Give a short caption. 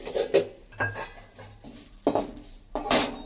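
A perforated metal ladle scraping and knocking against a metal kadai while stirring mustard seeds and dried red chillies in hot coconut oil for a tempering.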